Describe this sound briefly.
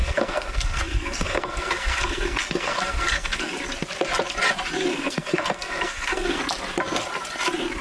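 Thick mutton haleem being beaten with a long paddle in a large metal pot: a wet squelching, gurgling sound with each stroke, and many sharp knocks of the paddle against the pot. This is the mashing stage, when the cooked meat and grain are worked into a smooth paste.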